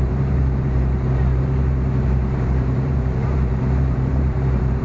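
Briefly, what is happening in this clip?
Tour boat's engine running steadily under way, a constant low drone with water churning in the wake behind the stern.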